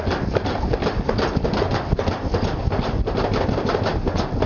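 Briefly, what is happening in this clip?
Summer toboggan sled running fast down a metal trough track: a dense, continuous rattling clatter over a steady rushing noise.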